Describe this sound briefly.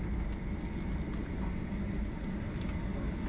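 Cabin noise of a Boeing 737-800 taxiing, its CFM56-7B engines running at low power: a steady low rumble with a faint high whine.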